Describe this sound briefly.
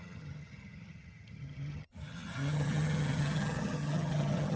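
Car engines revved hard in several short clips. A Mk1 SEAT Leon's engine climbs, holds and falls away.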